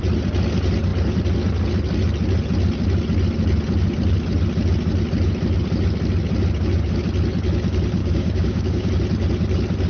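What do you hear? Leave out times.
Spartan Executive's nine-cylinder Pratt & Whitney R-985 Wasp Junior radial engine ground-running at a steady idle, its propeller turning and the aircraft standing still.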